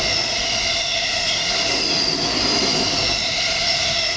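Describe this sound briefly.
Electric train passing directly overhead on a steel girder railway bridge: a loud, continuous rumble and rattle with several steady high-pitched whining tones laid over it.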